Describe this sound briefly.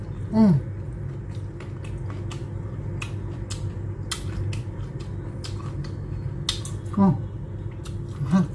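Close-up eating sounds: chewing fried shell-on shrimp and fresh green chili, with many sharp crunches and wet mouth clicks over a steady low hum. Four short sounds slide down in pitch.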